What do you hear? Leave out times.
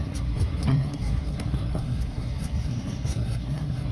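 Rabbits nibbling and crunching lettuce leaves.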